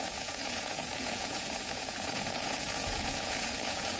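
Heavy rain falling, heard as a steady, faint hiss.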